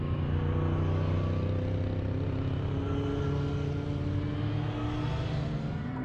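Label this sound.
motorcycle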